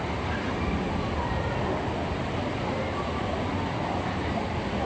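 Steady rushing noise of running water in a busy water park, with crowd voices faintly mixed in.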